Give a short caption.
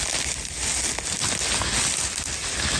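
Dry reeds and cattail stalks rustling and crackling as someone walks through them, brushing them aside, with irregular snaps and swishes.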